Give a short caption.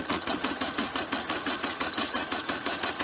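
Brother sewing and embroidery machine stitching out a large outline square in the hoop. A few light clicks come first.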